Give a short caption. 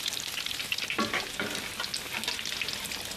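Breaded potato cakes frying in hot oil in a cast-iron skillet: a steady, dense crackling sizzle with many small pops.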